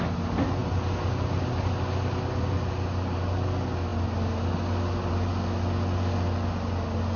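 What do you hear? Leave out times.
Hitachi Zaxis 670 excavator's diesel engine running under load as it digs and swings, its note shifting up and down with the work.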